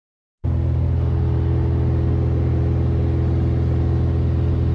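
Mooney M20F's four-cylinder Lycoming IO-360 engine and propeller droning steadily in cruise flight, heard from inside the cabin. It cuts in suddenly about half a second in and holds an even pitch.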